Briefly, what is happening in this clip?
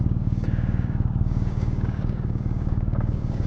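Motorcycle engine running steadily while riding: an even, low drone with a rapid pulse of firing strokes and no change in pitch.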